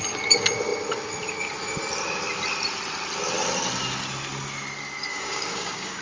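An engine running steadily, with a faint high whine that rises and falls gently over a few seconds.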